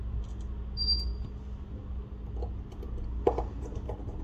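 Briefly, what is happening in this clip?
Small clicks and taps of tools and phone parts being handled on a work surface during smartphone repair.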